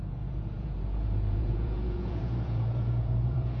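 A low, steady rumble with a deep hum that swells from about a second in and eases off near the end.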